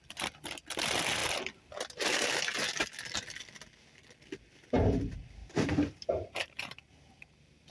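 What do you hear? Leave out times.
Plastic bags of produce rustling and crinkling as they are handled and shifted, in several short bursts.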